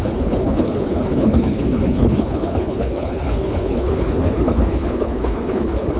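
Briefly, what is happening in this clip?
Kalka–Shimla narrow-gauge toy train coaches rolling along the track, heard from an open window: a steady rumble with the rapid clicking and clacking of the wheels over the rails.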